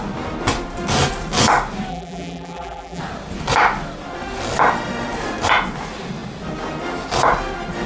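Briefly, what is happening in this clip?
A knife slicing fresh ginger root into thin coins on a wooden cutting board.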